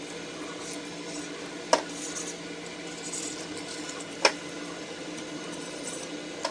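Linear ball bearings clinking against the printer's steel guide rods as they are handled and fitted: three sharp metallic clicks with faint clatter between them, over a steady low hum.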